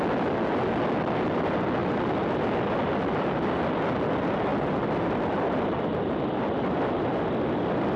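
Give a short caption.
Motorcycle riding at steady road speed: heavy wind rush buffeting a handlebar-mounted camera's microphone, mixed with the BMW R1150R's boxer-twin engine running steadily underneath.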